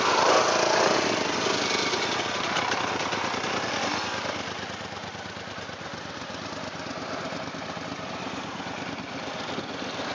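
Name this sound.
motorcycle engine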